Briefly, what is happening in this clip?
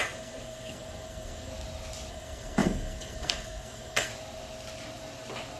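Markers clicking and knocking against a classroom whiteboard as children write: a few scattered sharp knocks and fainter clicks.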